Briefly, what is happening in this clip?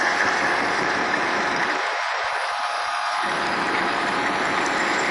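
Metal lathe running with its single-point tool cutting a taper while the compound slide is fed by hand. The machine sound is steady, and a higher cutting noise comes and goes as each pass is made.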